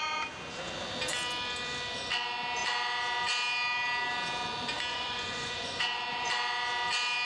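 Homemade electric board guitar played through a small amplifier: its strings are plucked one after another, each note ringing on with many overtones. The notes come about two a second from about a second in.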